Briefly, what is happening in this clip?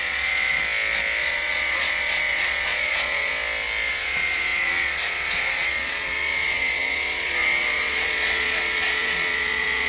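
Electric dog grooming clippers with a #5 blade running steadily through a dog's coat: a constant electric hum.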